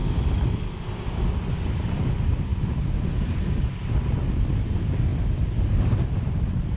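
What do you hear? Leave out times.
Driving noise picked up by a car-mounted GoPro: a steady low rumble of wind on the microphone, with tyre and road noise and passing traffic.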